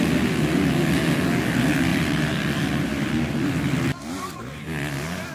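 Motocross bike engines at full throttle, loud and dense. About four seconds in the level drops suddenly, and single engine notes rise and fall as the riders work the throttle over a jump.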